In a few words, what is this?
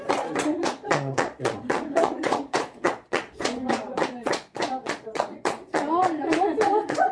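clapping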